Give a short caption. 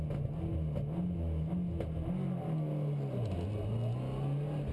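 Rally car engine heard from inside the cabin, revving hard and dropping back again and again as the car accelerates, changes gear and slows on a stage. A few sharp knocks stand out over the engine.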